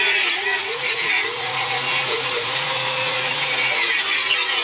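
Angle grinder with a twisted wire wheel scouring rust and old paint off steel: a motor whine that sags and recovers several times as the wheel is pressed into the metal, over a steady scratchy hiss.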